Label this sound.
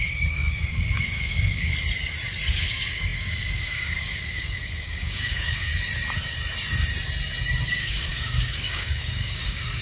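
insects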